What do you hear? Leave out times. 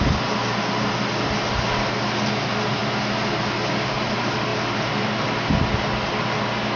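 Cove SH-5 food shredder running steadily, a continuous motor whir with a low hum.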